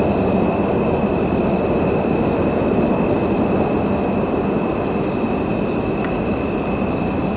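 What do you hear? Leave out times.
Insect chorus of crickets.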